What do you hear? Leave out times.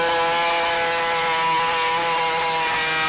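Pneumatic reciprocating air saw cutting through the fender's sheet metal.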